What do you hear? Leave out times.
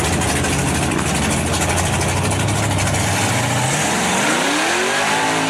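Naturally aspirated LS V8, an iron-block 6.0 stroked to 402 cubic inches, revving hard as the mud truck churns through a mud pit.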